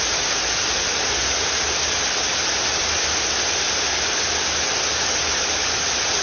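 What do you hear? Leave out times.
Creek water rushing over rocks in shallow rapids: a steady, even rush of whitewater, with a low rumble that swells and fades a few times.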